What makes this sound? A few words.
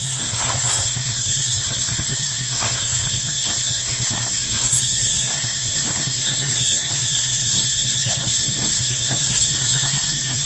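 insects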